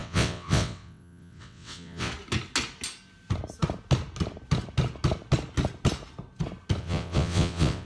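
Raw potato pieces being pounded in a small bowl with the end of a bottle: sharp knocks about three a second, with a short break about half a second in.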